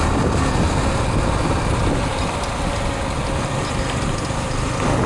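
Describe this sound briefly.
Motorcycle under way on the road: a steady low rumble of engine and road noise, with wind on the rider's microphone.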